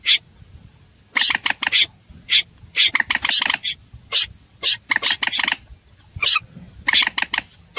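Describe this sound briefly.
Recorded bird-trapping lure calls of a moorhen and a snipe mixed together.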